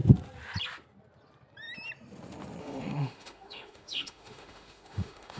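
A pet eagle's wings flapping as it flaps down off the handler's hand, with sharp knocks and a short high chirping call about one and a half seconds in.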